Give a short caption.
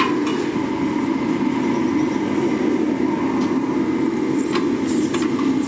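Propane gas forge burner running with a steady roar while knife blades are heated for hardening, with a few light knocks over it.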